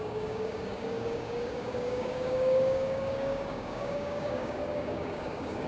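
Inside an Eidan 03 series subway car: the VVVF inverter and traction motors whine in a single tone that climbs slowly in pitch as the train accelerates, over the steady rumble of wheels on the rails. The whine fades out near the end.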